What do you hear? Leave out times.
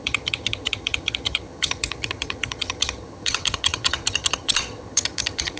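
Typing sound test on an Akko ACR Pro 68 mechanical keyboard with Akko golden yellow switches in a two-piece acrylic case.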